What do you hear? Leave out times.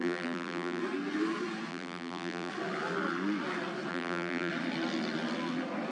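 Several 250 cc motocross bikes running and revving around a muddy grasstrack course. Their engine notes overlap and rise and fall continuously as the riders open and close the throttle.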